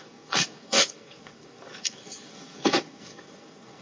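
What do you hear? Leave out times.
A person eating mussels: a string of about eight short, sharp clicks and smacks, unevenly spaced and with short pauses between them.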